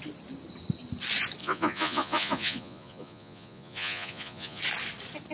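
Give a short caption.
Backyard hens foraging: soft clucking and rustling bursts of scratching in wood-chip litter, over a steady high insect trill.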